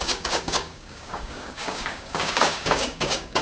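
A rag wiped with acetone over the glue surfaces of a wooden bow and its horn piece to degrease them: a run of short scratchy rubbing strokes, several a second. The strokes thin out about a second in and come back more strongly in the second half.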